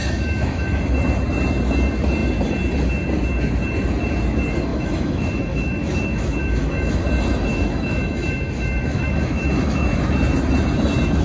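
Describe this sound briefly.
Freight cars rolling steadily past at a grade crossing: a continuous rumble of steel wheels on rail, with the crossing's warning bell ringing as steady high tones throughout.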